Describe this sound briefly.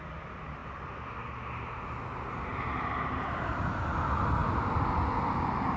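Distant engine noise, a steady hum that grows gradually louder.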